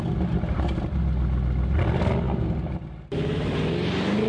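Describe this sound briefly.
Audi RS6 C8's 4.0-litre twin-turbo V8 revved repeatedly while parked.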